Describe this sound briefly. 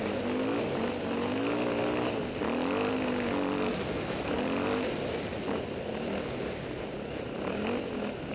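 KTM 530 dirt bike's single-cylinder four-stroke engine under way, revving up and falling back again and again as the throttle is worked through the gears.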